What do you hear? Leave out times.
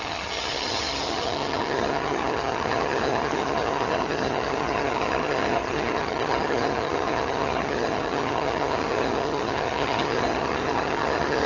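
Freight train rolling past, its steel wheels running and clattering on the rails.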